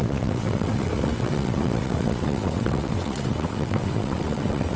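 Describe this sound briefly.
Motorcycle engine running as the ride gets under way and picks up speed.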